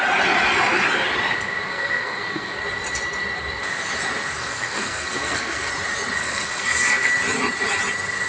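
Gas welding torch flame hissing steadily with a thin high whistle, heating an aluminium radiator tank to weld a leak.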